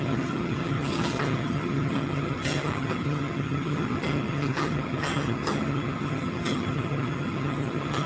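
A spatula knocking and scraping in a frying pan as pork slices are stir-fried: about eight separate clinks spread through, over a steady low hum.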